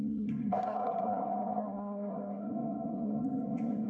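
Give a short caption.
Large, newly consecrated Orthodox church bell struck by its clapper, which is pulled on a rope by hand. It rings about seven strokes at uneven intervals.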